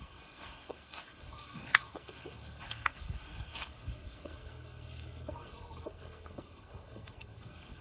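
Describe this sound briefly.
A rooster under a wire cage clucking quietly, in low wavering calls.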